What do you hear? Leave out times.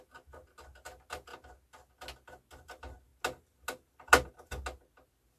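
Small screws being driven by hand screwdriver into the front of a CD changer's disc tray: several bursts of quick, fine ticking as the screws turn.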